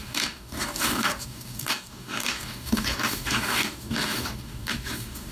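Small DC motors being pulled apart by hand and set down on a plastic cutting mat: irregular light clicks, taps and rustles.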